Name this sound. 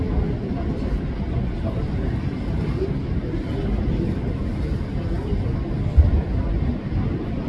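ambient rumble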